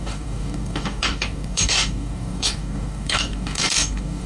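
Small metal hardware (screws and angle brackets in a plastic bag) being picked up and set down on a wooden workbench: a scattered series of light clicks and clinks, several in quick little clusters.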